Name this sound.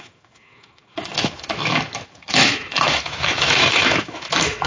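plastic packaging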